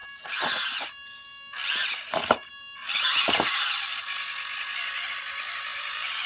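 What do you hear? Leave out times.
Electric motor and gears of a Dodge L-700 scale radio-controlled truck whining as it drives, the pitch rising and falling with the throttle.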